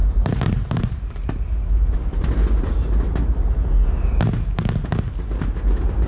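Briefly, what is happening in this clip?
Aerial firework shells bursting in an irregular string of bangs and crackles over a constant low rumble.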